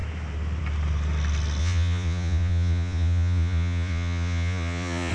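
Truck engine running steadily under way with a low drone, heard from inside the cab along with road noise.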